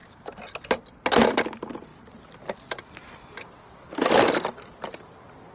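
Hands handling small die-cast toy cars around a plastic tub: light clicks and clinks, with two louder rustling, scraping bursts about a second and a half and four seconds in.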